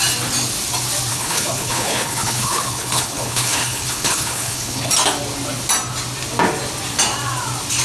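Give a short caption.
Vegetables and rice sizzling on a teppanyaki steel griddle, with metal spatulas clicking and scraping against the hot plate; the clicks come scattered.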